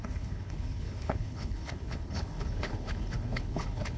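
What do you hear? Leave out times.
Small, irregular clicks, taps and scrapes of a metal pick and a utility-knife blade working on a rusty model car's body and chassis.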